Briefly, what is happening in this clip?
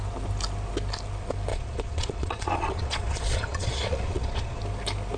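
Close-miked eating sounds: biting and chewing meat off a rib bone with small wet clicks.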